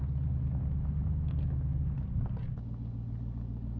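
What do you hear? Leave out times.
Pickup truck engine running at low speed while crawling a rocky shelf trail, a steady low drone.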